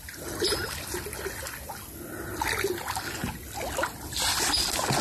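Floodwater trickling and sloshing faintly as someone wades through it, getting louder near the end.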